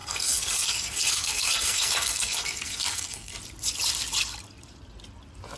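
Asian small-clawed otter rummaging with its paws and snout in wet gravel: a busy run of small pebble clicks and wet splashing and trickling, busiest for the first four seconds or so, then quieter.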